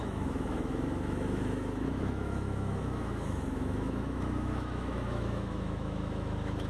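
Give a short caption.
Komatsu 25 propane forklift engine being started.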